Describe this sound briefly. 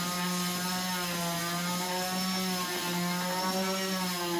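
Handheld electric sander worked over a sign panel.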